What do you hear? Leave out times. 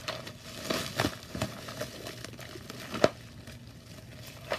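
Bubble wrap and plastic wrapping crinkling and rustling as wrapped packages are handled. The crackles come irregularly, with a few louder ones.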